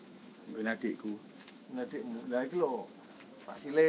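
A dove cooing in a few short low phrases.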